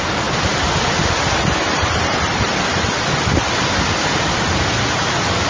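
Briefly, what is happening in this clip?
Steady rushing noise of a fast typhoon floodwater torrent, mixed with storm wind and rain, with low rumbles from wind on the microphone.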